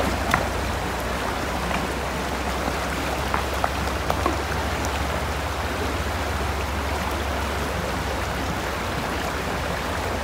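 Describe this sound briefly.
Shallow creek water running steadily.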